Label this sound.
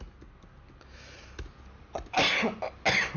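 cough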